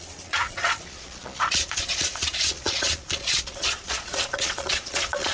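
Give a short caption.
Wooden pestle pounding green papaya salad in a large clay mortar.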